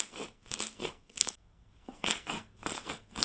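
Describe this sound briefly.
Hands squeezing and kneading thick slime, giving quick runs of crackling, squishing pops as air pockets burst.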